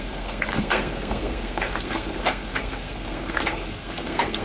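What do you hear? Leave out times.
A cat licking another cat's fur while grooming it.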